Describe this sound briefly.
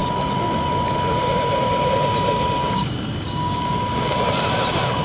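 RC scale crawler's electric motor giving a steady high whine as the truck creeps through mud.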